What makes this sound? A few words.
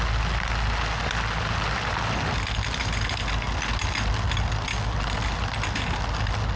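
wood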